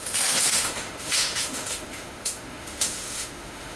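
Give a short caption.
An onion being cut and peeled by hand on a cutting board: irregular bursts of papery crackling and rustling from the dry onion skin, mixed with knife knocks on the board.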